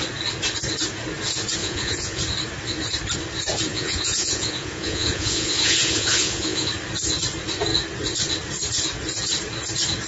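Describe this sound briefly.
Grooming shears snipping through a poodle's dense coat.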